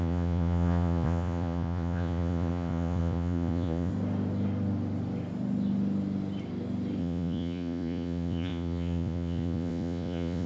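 A steady low mechanical hum throughout, with a few faint clicks of hands unclipping the scooter's CDI unit and its wiring connector.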